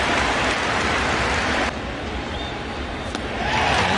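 Ballpark crowd noise, a steady hiss-like din that drops a little about halfway through. Near the end a single sharp pop sounds as the pitch is swung through and caught: the baseball smacking into the catcher's mitt.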